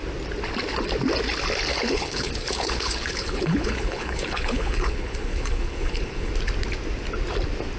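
River water splashing and gurgling close by, with a busy run of small splashes and gulps from about half a second in until midway, then a few scattered ones.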